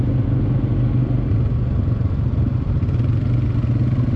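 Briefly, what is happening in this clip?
ATV (quad bike) engine running close by.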